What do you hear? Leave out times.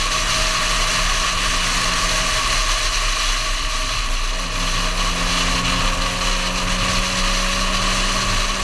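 Suzuki Swift's 1.3-litre G13B four-cylinder engine running under way, with heavy wind and road noise.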